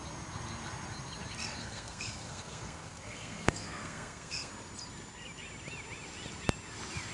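Outdoor ambience of small birds chirping and calling over a low rumble of wind, with two sharp clicks about three seconds apart.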